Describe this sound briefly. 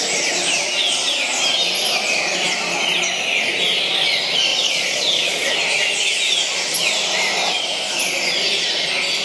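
Many caged green-winged saltators (trinca-ferro) singing at once, a dense, unbroken chorus of loud, overlapping whistled phrases, many of them quick falling notes.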